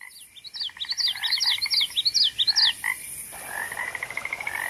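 Frog chorus: many short high chirps overlap a rapid pulsed trill, which gives way after about three seconds to a softer trill.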